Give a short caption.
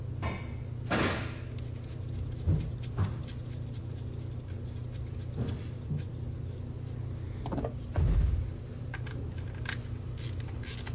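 Scattered metallic clicks, clunks and knocks of hand tools and parts being handled while reassembling the top of a four-cylinder engine, over a steady low hum.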